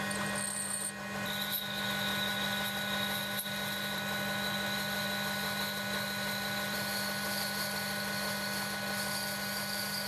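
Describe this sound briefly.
Small metal lathe turning a brass rod.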